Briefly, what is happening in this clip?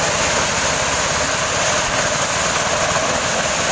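Motorised corn sheller running at a steady pace, a constant mechanical rushing noise as the dried corn is shelled.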